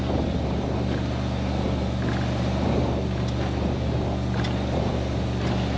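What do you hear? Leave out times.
27-foot Baja powerboat's inboard engine running steadily under way, over a constant rush of wind and water past the hull.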